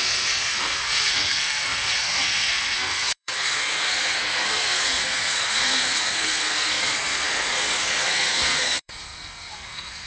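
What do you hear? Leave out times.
Steam locomotive venting steam in a loud, steady hiss, the steam jetting from the open cylinder cocks.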